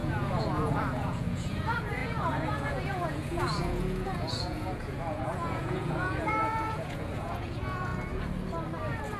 Hemu Rd., Yilan City - the Night Market
Walking through the Night Market, Traffic Sound, Tourist, Various shops voices
Sony PCM D50+ Soundman OKM II
Yilan County, Taiwan, 25 July 2014, 20:10